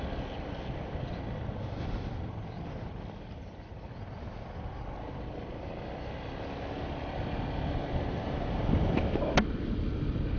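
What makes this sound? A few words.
scooter engine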